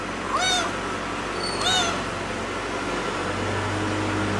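Young kitten meowing twice, short high calls that rise and fall in pitch: a kitten crying for its mother. A steady low hum comes in about three and a half seconds in.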